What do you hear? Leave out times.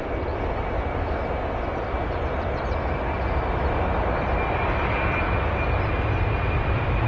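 Boeing 767-300 jet airliner at takeoff power, its twin turbofan engines whining and roaring as it accelerates down the runway, growing louder as it approaches.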